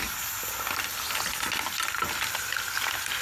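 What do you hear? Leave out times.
Mussels in their shells being stirred with a wooden spatula in a pot, the shells clicking and clattering irregularly against each other and the pot.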